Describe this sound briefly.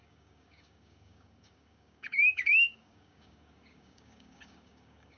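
Kaso-kaso (chestnut-capped babbler) calling.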